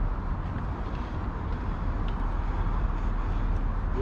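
Steady wind rumble on an outdoor microphone, a low, even roar with no distinct events.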